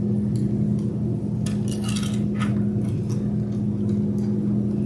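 Small clicks and rustles of plastic beads and plastic lacing cord being handled and pulled, with a cluster of clicks about two seconds in, over a steady low hum.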